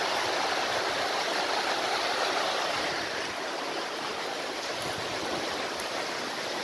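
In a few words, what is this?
rain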